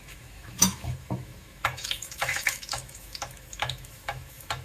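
Potato chops in besan batter frying in hot oil in a small frying pan: sizzling with irregular sharp pops and crackles, the loudest about half a second in and a dense run of them around the middle. A metal spoon works in the pan, basting the chops with oil.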